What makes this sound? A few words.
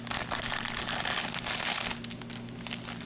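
plastic bag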